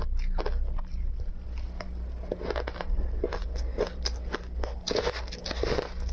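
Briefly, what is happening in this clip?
Close-miked crunching and chewing of crushed ice dusted with milk powder and matcha, bitten off a spoon: dense, crackling crunches throughout, over a steady low hum.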